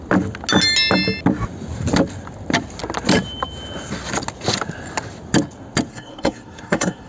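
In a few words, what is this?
chainsaw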